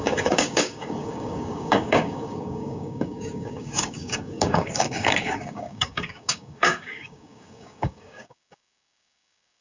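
Scattered sharp clicks and knocks of hard plastic stamping supplies being handled: a plastic ink pad case and a clear acrylic stamp block picked up, set down and put away. The clicks thin out and stop about eight seconds in.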